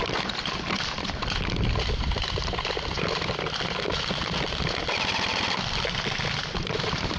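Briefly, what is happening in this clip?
Footsteps crunching through dry grass and dead leaves, with steady rustling and clatter from the player's gear as he moves.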